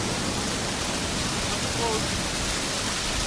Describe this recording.
Blowholes recorded from nearby Minidisc Recorder